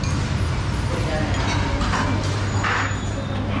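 Restaurant room noise: a steady low hum with faint voices in the background and a few short noises from the table.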